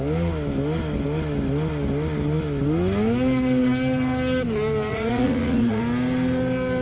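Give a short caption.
Snowmobile engine under hard throttle.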